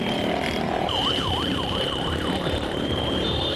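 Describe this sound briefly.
Motorcycles running past in a steady stream, their engines making a dense rumble.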